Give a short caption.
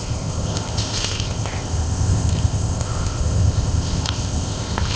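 Baitcasting reel being cranked to retrieve a lure, giving a low steady whir with a few sharp clicks. A steady high-pitched buzz sits behind it.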